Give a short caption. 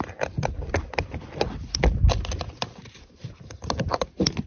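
Canvas bag's webbing straps and metal D-rings being handled.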